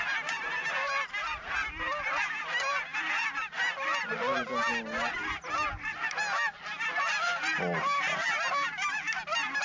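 A large flock of Canada geese honking as it comes in, many calls overlapping with no break.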